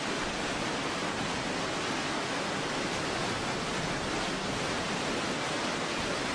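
Hurricane wind and surf: a loud, steady rush of noise with no breaks.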